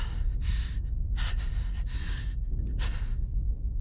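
A man breathing hard in short gasps, about five breaths, over a steady deep rumble.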